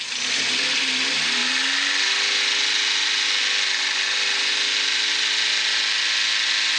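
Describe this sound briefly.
Renault Clio 1.2-litre four-cylinder engine, running with no oil and no coolant, revved hard and held at high revs with a harsh, screaming note whose pitch sags and climbs slowly.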